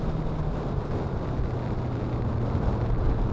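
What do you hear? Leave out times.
Onboard sound of a Mazda MX-5 racing: loud, steady wind rush and road noise on the microphone, with the car's four-cylinder engine note running underneath at a fairly constant pitch.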